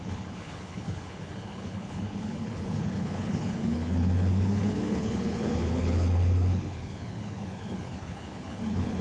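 PAZ-320405-04 Vector Next bus engine heard from inside the cabin, pulling harder with rising pitch and loudness to a peak about six and a half seconds in, then falling away suddenly as the throttle is lifted for a gear change. Steady tyre and road noise from the wet tarmac runs underneath.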